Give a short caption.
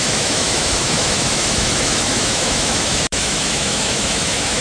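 Indoor artificial waterfall pouring down a rock face: a steady rush of falling water.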